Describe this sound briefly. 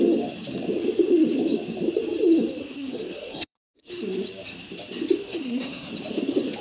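Many pigeons cooing together in a continuous low murmur.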